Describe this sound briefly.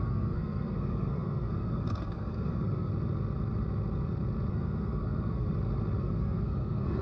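Sportbike engines idling on a race start grid, the on-board Aprilia's engine close to the microphone.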